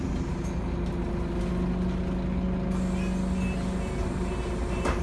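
Scania N230UD OmniCity double-decker bus's five-cylinder diesel engine running steadily under way, with road rumble. A short knock comes about four and a half seconds in.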